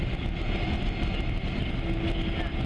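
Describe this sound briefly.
Steady cabin noise of a Boeing 767-300ER taxiing, its jet engines running at low taxi power with a constant hum and steady whine through the airframe.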